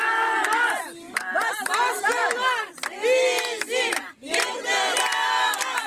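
Several women shouting and screaming over one another in high, strained voices, in loud waves broken by brief gaps.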